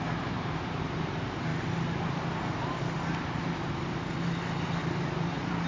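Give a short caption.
Steady outdoor background rumble with a low hum and no distinct events.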